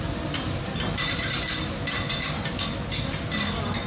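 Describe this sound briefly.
Metal cooking utensils and dishes clinking and knocking.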